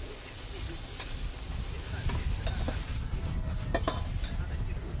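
Noodles and greens sizzling in a steel wok as a metal ladle stirs and scrapes them, with sharp clinks of the ladle against the wok about a second in and several more between two and four seconds in, over a steady low rumble.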